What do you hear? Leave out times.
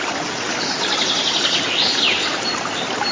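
Yarn drawn through crocheted fabric with a tapestry needle.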